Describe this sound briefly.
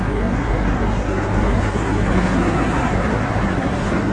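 Steady road and engine noise of a moving car, heard from inside the cabin.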